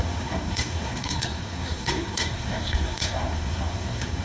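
Russian Blue cat biting and chewing a foam roller: faint, sharp, irregular crunching clicks as her teeth work into the foam, about nine in five seconds.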